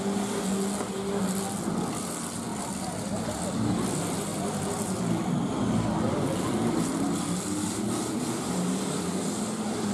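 Demolition derby cars' engines running and revving together in the arena, a dense steady drone whose pitch rises and falls as drivers rev, with crowd chatter mixed in.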